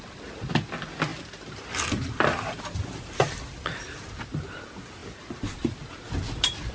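Irregular footsteps, knocks and thuds as someone steps aboard a moored fibreglass boat from a wooden jetty, with camera handling noise.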